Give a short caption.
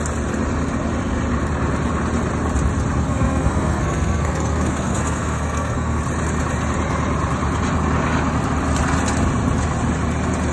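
Wood shavings machines running steadily. The first stretch is an even rushing noise. After a sudden break comes a steady mechanical hum with a low drone.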